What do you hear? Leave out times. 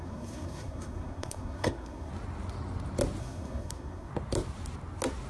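Slime being squeezed and stretched by hand.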